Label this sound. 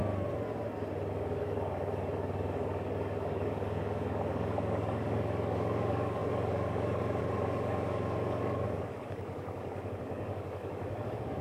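motorcycle engine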